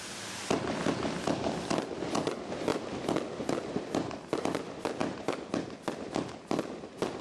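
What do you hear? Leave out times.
Dominator DM5284 Jacked Up 500g 30-shot fan cake firing.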